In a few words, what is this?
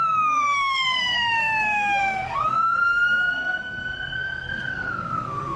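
siren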